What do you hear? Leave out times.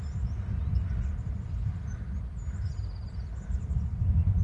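Outdoor ambience under a steady low rumble, with small birds chirping faintly and high throughout.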